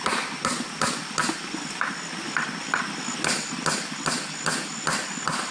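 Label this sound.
chopping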